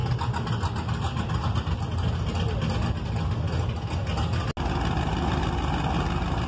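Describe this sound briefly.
Classic car engine running at a loose idle with a low exhaust rumble, the firing pulses steady throughout.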